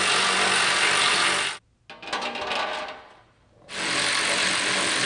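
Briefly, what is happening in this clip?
Cordless ratchet running in three spells, a long one, a short one and another long one, as it spins out the skid plate bolts.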